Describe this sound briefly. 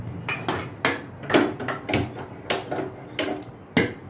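Dishes and metal utensils clattering.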